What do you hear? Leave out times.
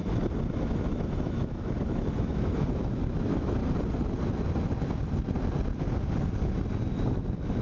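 Triumph Tiger 800 XCA three-cylinder motorcycle running at highway speed, about 110 to 120 km/h, with heavy wind noise on the bike-mounted microphone: a steady, loud rush.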